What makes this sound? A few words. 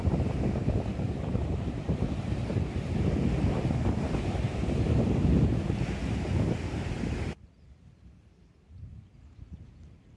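wind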